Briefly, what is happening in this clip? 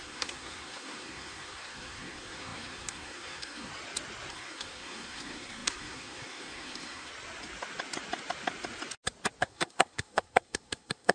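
Wood fire crackling with occasional sharp pops.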